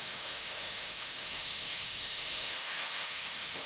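Fresh curry leaves sizzling in hot sesame oil in a wok during a tempering of mustard seeds, cumin, urad dal and dried red chilli: a loud, steady, high hiss.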